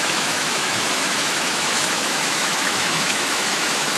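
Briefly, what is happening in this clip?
Steady rain falling on leaves and the ground, an even hiss throughout.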